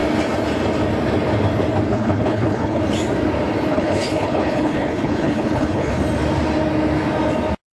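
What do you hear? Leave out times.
Double-stack intermodal freight train's cars rolling past, a steady rumble of steel wheels on rail under a steady hum, with short high wheel squeals now and then on the curve.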